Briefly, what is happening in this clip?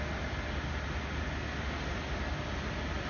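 Plastic sheet extrusion line running: a steady machine hum with a strong low drone and a few faint high whining tones.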